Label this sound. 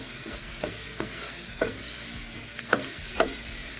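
frying pan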